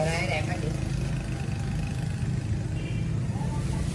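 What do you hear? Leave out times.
Busy wholesale market background: a steady low motor drone under scattered voices.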